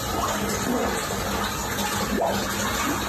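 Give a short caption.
Steady rushing and splashing of water from a koi pond's fountain.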